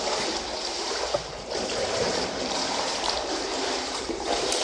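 Footsteps and movement on a wet, debris-strewn tunnel floor: a steady, splashy shuffling.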